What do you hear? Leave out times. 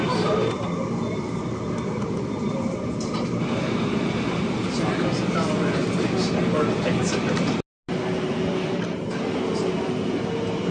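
Steady airport-terminal background noise with faint voices in the background.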